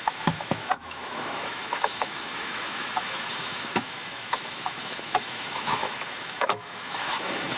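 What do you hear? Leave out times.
Scattered clicks, taps and knocks from a hand working a car's interior fittings: the centre console lid, the controller and the trim panels.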